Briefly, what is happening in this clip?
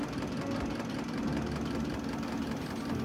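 Diesel injection pump test bench running steadily, driving a Denso four-cylinder rotary injection pump whose injectors spray fuel into the graduated test glasses during calibration.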